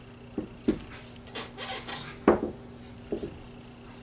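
A stretched canvas being shifted by hand on a tabletop: a few light knocks with a scraping rub in the middle, the loudest knock about two and a half seconds in.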